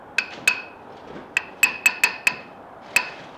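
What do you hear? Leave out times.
Hammer tapping a steel bearing plate to bed it level in fresh mortar.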